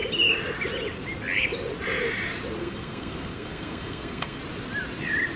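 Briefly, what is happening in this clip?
Birds chirping and singing faintly.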